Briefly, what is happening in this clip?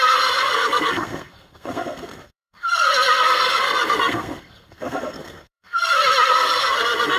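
Mare whinnying.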